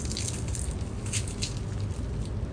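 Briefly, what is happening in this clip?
Crispy fried breadcrumb-and-potato coating of a mozzarella corn dog crackling as it is picked up and broken open.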